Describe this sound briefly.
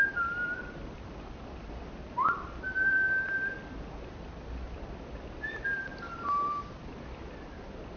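Whistling.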